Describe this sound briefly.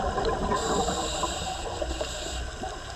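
A scuba diver breathing through a regulator, heard underwater.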